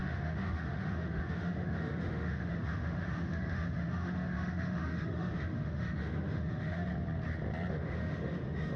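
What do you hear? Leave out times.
Several four-wheeler (ATV) engines idling steadily together.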